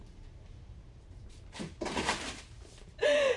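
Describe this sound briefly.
A person's heavy breaths and sniffs.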